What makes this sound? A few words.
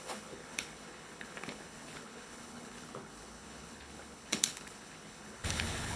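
piping bag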